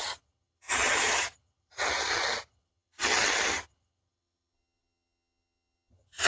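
Hand sprayer misting insecticide onto mai vàng (yellow apricot) trees: five short hissing squirts, four about a second apart and a last one after a gap of about two and a half seconds.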